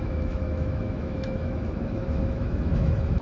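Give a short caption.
Vehicle travelling, heard from inside.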